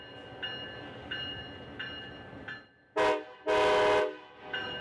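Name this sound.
locomotive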